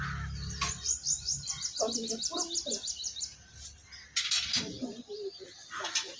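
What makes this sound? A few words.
bird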